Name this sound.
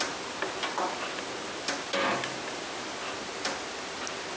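wood fire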